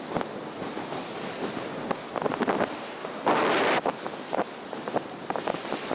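Wind buffeting the microphone over the rush and slap of choppy water against a boat's hull, with a louder burst about three and a half seconds in.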